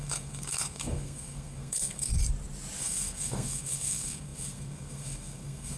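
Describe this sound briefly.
Dip pen nib scratching and ticking on watercolour paper in short, quick strokes as ink is laid down.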